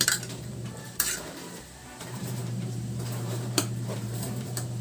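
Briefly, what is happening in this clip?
Spoon and fork clinking and scraping against a ceramic plate and a small bowl during eating.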